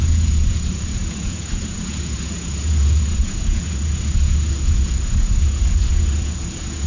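Crickets singing one steady, thin, high-pitched trill, over a low uneven rumble.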